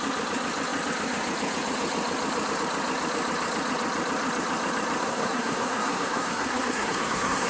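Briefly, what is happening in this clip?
Vladimirets T-25A1 tractor's two-cylinder air-cooled diesel running at idle with a steady, rapid firing beat.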